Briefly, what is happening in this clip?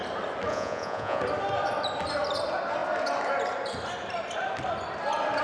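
Basketball game sounds in a large hall: the ball bouncing on the hardwood court with many short knocks, over a steady mix of crowd and player voices.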